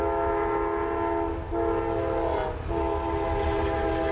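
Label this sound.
train horn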